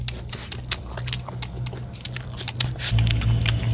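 A person eating from a bowl with chopsticks: close-up chewing, with quick, irregular clicks of the chopsticks against the bowl.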